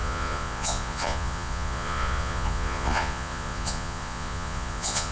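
Computer mouse clicking, about seven sharp clicks at irregular intervals, some in quick pairs.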